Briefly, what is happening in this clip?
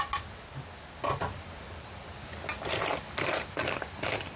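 Snail shells clattering against one another and the aluminium pot as they are stirred with chopsticks.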